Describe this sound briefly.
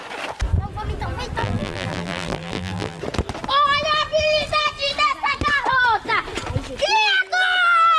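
A ball being kicked about on a dirt pitch, heard as scattered sharp knocks.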